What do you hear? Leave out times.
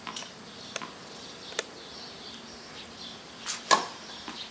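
Tennis racket striking the ball on serves.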